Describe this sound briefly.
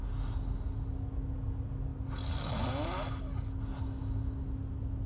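A woman snoring in her sleep, mouth open.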